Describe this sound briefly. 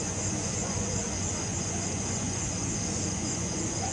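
Crickets chirping in a steady, continuous high-pitched night chorus, over a faint low hum.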